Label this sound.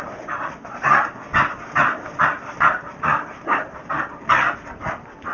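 dog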